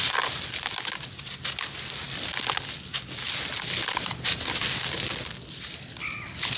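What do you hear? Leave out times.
Handfuls of dry, gritty grey sand-and-cement powder crumbled between the fingers and dropped back into a tub, giving repeated bursts of crunchy, sandy crackling and pattering.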